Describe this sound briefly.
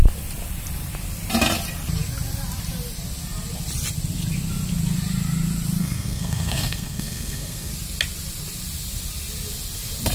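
Palm fruit fritters (taler bora) deep-frying in hot oil in a black iron karai, a steady sizzle.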